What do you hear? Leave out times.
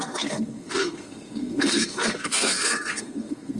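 Handling noise from fitting a chainsaw bar attachment to an angle grinder.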